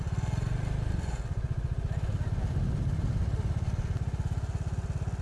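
Motorcycle engine running steadily at low revs, a continuous even throb.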